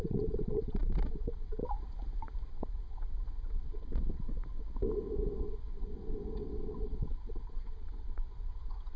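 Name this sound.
underwater noise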